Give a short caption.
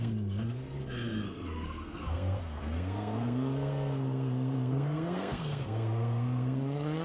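Several rally cars, among them a BMW 3 Series saloon and an Alpine A110, passing one after another at full throttle on a tarmac stage. The engine note climbs steeply through each gear and drops sharply at every shift, with quick blips and dips where the cars brake and shift down for corners.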